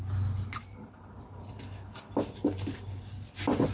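Small carving knife making short slicing cuts into a green stick's bark and wood: about five separate brief scrapes and clicks, the loudest near the end.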